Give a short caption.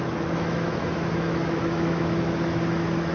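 New Holland T7.270 tractor's six-cylinder diesel engine idling steadily.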